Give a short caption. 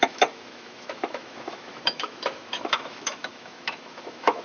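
A metal wrench working a power steering hose fitting.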